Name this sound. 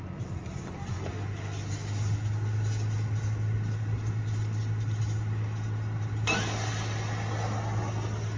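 fire engine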